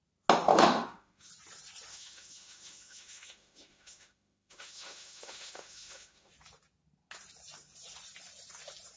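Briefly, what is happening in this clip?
Hand wire whisk beating a flour-and-sugar batter in a steel bowl: rhythmic scraping and ticking of the wires against the bowl, in several short stretches broken by abrupt silences.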